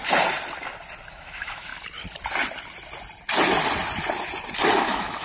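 Bamboo polo fish trap plunged down into shallow muddy water, making repeated splashes: three strong ones, the loudest about three and a half seconds in, each tailing off quickly.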